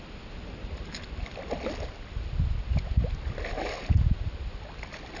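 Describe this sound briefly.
A hooked small common carp thrashing and splashing at the water's surface as it is brought over the landing net, in irregular bursts.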